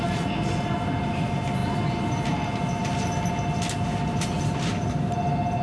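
Stationary W7 series Shinkansen train standing at the platform: a low steady rumble with a steady two-note whine that stops shortly before the end, and a few faint knocks.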